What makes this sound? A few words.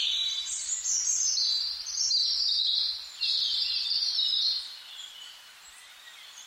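bird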